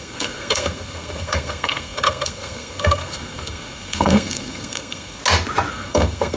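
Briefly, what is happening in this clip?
Screwdriver driving a small screw into the amplifier's metal chassis.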